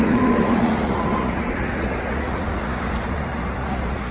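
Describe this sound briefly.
LiuGong motor grader's diesel engine running steadily.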